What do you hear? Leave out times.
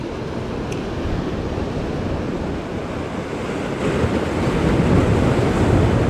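Ocean surf washing and foaming against the jetty rocks, with wind buffeting the microphone.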